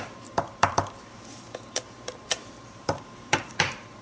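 Rubber stamp tapped and pressed on an ink pad to ink it: about ten light, sharp taps at uneven spacing.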